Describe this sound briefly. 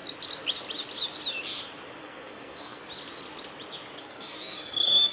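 Male blue-and-white flycatcher singing.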